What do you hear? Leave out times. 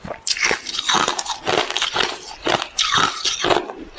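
A person biting and chewing pieces of green-tea (matcha) ice, with rapid, continuous crunching and a few brief pauses between bites.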